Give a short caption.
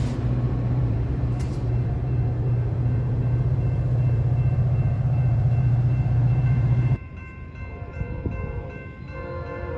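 Metra commuter train's diesel locomotive running at close range, a loud steady engine drone with a deep hum.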